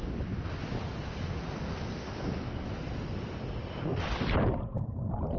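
Surf water sloshing around a camera at the surface, with wind buffeting the microphone. About four seconds in, a loud splash comes as the camera is dunked, and the sound turns muffled and bubbly underwater.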